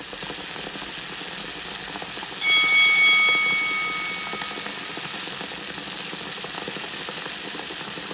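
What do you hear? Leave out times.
A glass dab rig being pulled on as rosin vaporises on its hot quartz banger: a steady bubbling, sizzling hiss.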